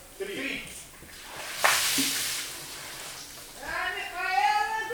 Каптаруны, Беларусь - Mikhail Gulin
Mihail Hulin, straight out of sauna, poors a bucket of water over himself.
Night. Crickets. Approving voices.
collection of Kaptarunian Soundscape Museum